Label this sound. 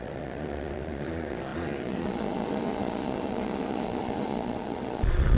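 wind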